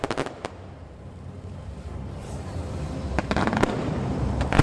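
Fireworks going off: three quick clusters of sharp bangs and crackles, the loudest near the end.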